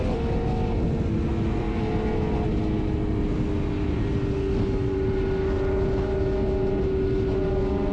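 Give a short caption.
BMW S1000RR inline-four engine running at highway speed.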